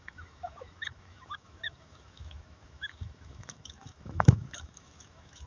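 Grey francolin dust-bathing in dry soil: faint scratching and rustling of feathers and dirt, with one louder rustling thump about three-quarters through. Faint, scattered short bird chirps run underneath.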